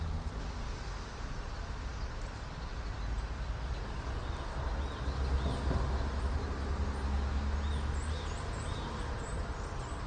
all the mornings of the ... - mar 8 2013 fri
8 March, ~08:00